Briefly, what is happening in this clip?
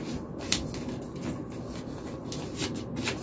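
Paper red envelopes and banknotes rustling as they are handled and opened by hand.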